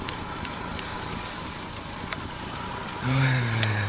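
Honda 30 hp four-stroke outboard running steadily at trolling speed, with water and wind noise. About three seconds in, a man's voice gives a drawn-out sound, falling in pitch, for about a second.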